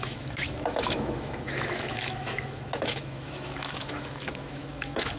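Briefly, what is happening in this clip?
Steel ladle clinking and scraping against a steel ring and bowl as thick sugar syrup is scooped up and splashed over sticky fried dough pieces. Scattered sharp clicks and wet squishing over a steady low hum.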